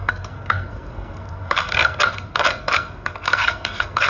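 A utensil scraping and tapping against the inside of an opened tin can, working the canned fish out. A few scattered clicks, then from about two seconds in a quick run of scrapes, roughly three a second.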